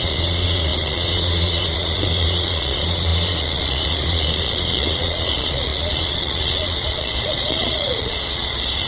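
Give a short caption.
Night soundscape: a steady high chirring chorus over a low hum.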